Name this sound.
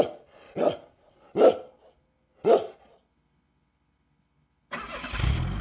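dog; car engine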